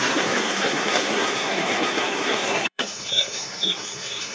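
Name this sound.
ducklings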